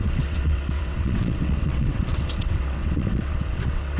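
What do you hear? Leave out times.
Knocks, clatter and scraping of solar panels and their packaging being handled and unloaded, over a steady low rumble.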